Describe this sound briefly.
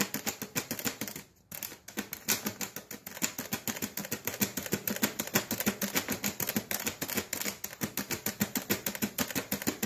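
A puppy's claws scratching and tapping on the hard plastic lid of an automatic pet feeder, a run of rapid clicks.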